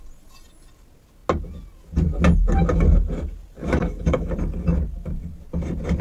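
Rusty steel spade being handled and set under a small screw clamp: a sharp metal knock about one and a half seconds in, then a run of knocks, clatters and scraping as the blade shifts against the clamp.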